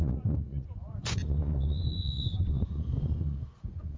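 Referee's whistle, one short high blast about two seconds in, after a single sharp knock about a second in, over a steady low rumble and a few shouts.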